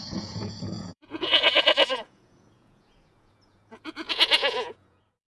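An animal sound cuts off abruptly about half a second in. Two wavering bleats follow, each about a second long, a couple of seconds apart.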